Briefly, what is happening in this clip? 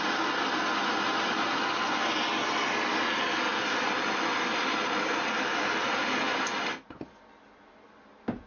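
Vortex brazing torch burning MAP gas, its flame giving a loud, steady rushing hiss as it heats a seized rusty part to cherry red.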